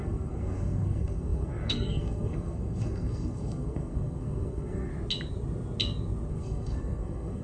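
Endo Radar Plus endomotor control unit beeping four short high beeps as its keypad buttons are pressed, over a steady low background rumble.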